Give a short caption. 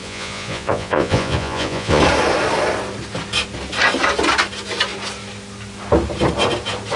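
Handling noise as a thin carbon-fibre tube is pushed into the support tube of a large foam model-airplane fuselage: scattered light knocks and clicks.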